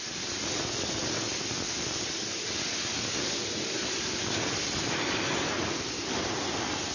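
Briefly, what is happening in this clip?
Steam railway sounds: first a train rolling past with sparse clicks and knocks over a low rumble.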